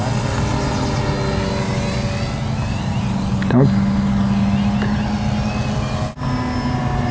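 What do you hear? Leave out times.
Small electric RC airplane motors and propellers whining in flight, a steady pitched hum in several short takes that each slide down in pitch as the throttle comes off, over a low wind-like rumble.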